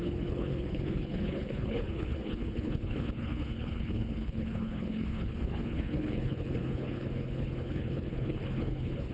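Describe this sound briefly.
Nissan 240SX driving on the road, heard from a camera mounted low on the outside of the car.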